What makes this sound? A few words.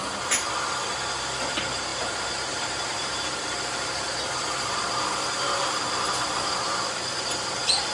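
machinery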